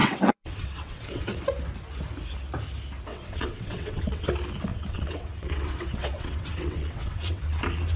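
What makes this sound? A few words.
dog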